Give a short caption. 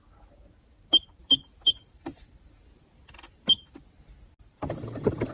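Computerized sewing machine: six short beeps as its stitch-selector buttons are pressed to set a zigzag stitch.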